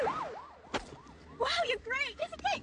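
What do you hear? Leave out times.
Car-chase soundtrack: car engines revving and tyres skidding.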